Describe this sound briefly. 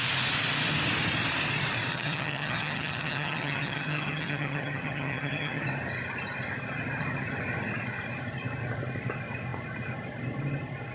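Heavy rain pouring down, a steady rushing hiss over a low rumble.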